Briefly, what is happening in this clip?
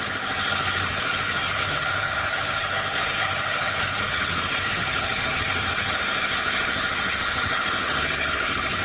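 Electric or air-powered sanding machine running steadily, sanding the primer coat on a car's body panel, with a constant motor whine over a low rumble.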